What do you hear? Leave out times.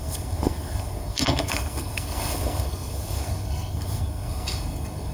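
A few light clicks from a plastic glide disc being handled and fitted into the foot cup of a wrought iron chair.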